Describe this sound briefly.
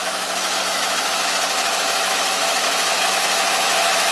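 Kubota ARN460 combine harvester running steadily while cutting rice, its engine and machinery a continuous drone.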